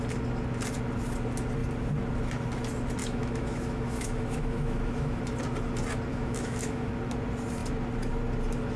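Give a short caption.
Trading cards and their packs being handled: faint, scattered crinkles, slides and clicks.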